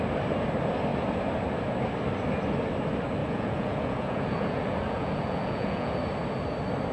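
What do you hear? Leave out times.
Long freight train rolling slowly through a railway yard: a steady wheel-and-wagon rumble that slowly fades.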